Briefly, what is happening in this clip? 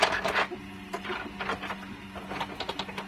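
3D-printed plastic droid parts being fitted together by hand: irregular clicks, knocks and scraping of plastic on plastic.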